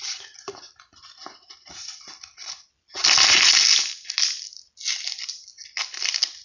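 A sheet of paper-backed mother-of-pearl (nacre fabric) being crumpled and wrung in the hands, giving off irregular crackling and crunching, with one much louder burst about halfway through.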